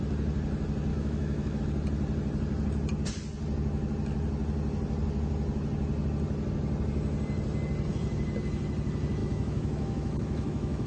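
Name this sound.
injection moulding machine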